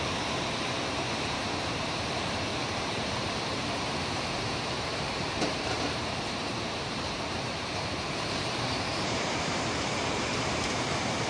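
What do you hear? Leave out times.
Steady rushing hiss of a pot of chicken at a rolling boil on a gas burner, with two light knocks of utensils against the pot late on.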